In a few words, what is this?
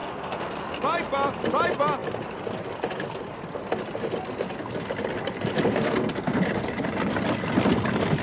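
horse hooves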